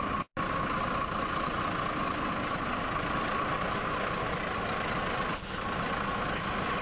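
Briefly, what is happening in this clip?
Iveco truck running steadily at a standstill, a continuous mechanical noise.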